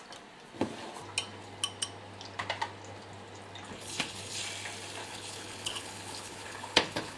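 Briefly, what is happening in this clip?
Eggs beaten with chopsticks in a glass bowl.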